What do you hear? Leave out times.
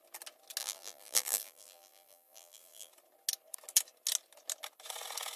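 Zucchini being grated into spaghetti-like strands on a hand-held vegetable grater.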